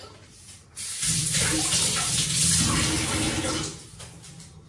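Kitchen tap running into the sink for about three seconds, starting about a second in, as a potato is rinsed under it.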